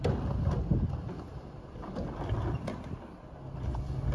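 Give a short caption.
Mack LR garbage truck's diesel engine running, its note rising and falling in steps as the hydraulics work the Heil Odyssey body and Curotto Can arm.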